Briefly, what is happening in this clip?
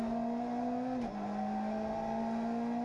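Citroën C2 R2 rally car's 1.6-litre four-cylinder engine idling.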